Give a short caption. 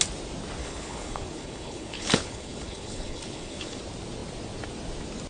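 Woodland ambience: a steady hiss with scattered sharp snaps and clicks, like twigs and dry grass underfoot.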